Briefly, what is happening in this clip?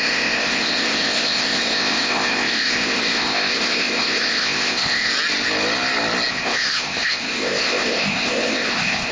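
Enduro dirt bike engine running on a trail.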